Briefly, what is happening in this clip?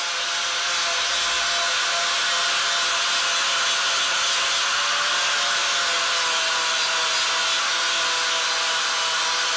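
Angle grinder with a sanding disc running steadily against a steel weed-slasher blade, stripping its paint down to bare metal. The motor's whine dips briefly in pitch several times.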